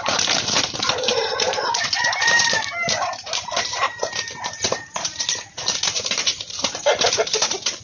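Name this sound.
poultry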